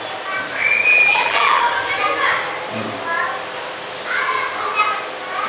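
Children's voices chattering and calling out.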